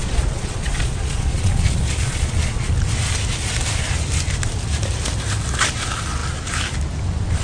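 Dry plant fibres being pulled apart and rubbed between the hands, making a rustling, crackling sound with many small snaps, over a low steady rumble.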